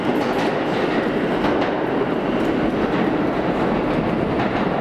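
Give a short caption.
R160A New York City subway train departing a station: it hums steadily while standing with its doors open.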